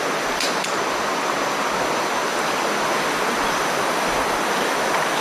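Steady rushing hiss of a flowing river, with two quick sharp clicks about half a second in.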